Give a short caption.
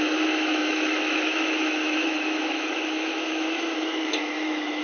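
A JCB tracked excavator's diesel engine runs steadily as its hydraulics work the boom and bucket digging soil.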